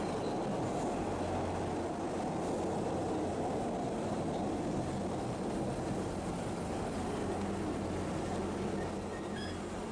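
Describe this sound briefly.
Trains at a rail platform. First there is a steady low hum with a run of short, high wheel squeaks.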